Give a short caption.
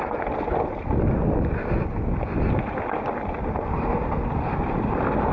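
Wind rushing over the microphone of a camera on a moving mountain bike, mixed with the tyres rolling over loose gravel and dirt, with scattered sharp knocks and rattles from the bike over rough ground.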